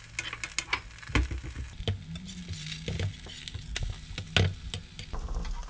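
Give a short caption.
Beaten egg sizzling as it is poured into a hot oiled nonstick frying pan, to fry a thin egg-sheet garnish.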